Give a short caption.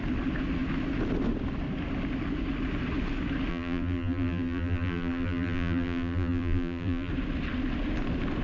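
Steady rushing wind noise on the microphone mixed with the rumble of tyres on a dirt road during a fast descent.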